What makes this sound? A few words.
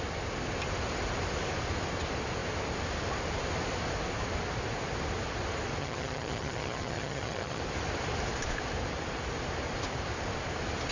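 rushing noise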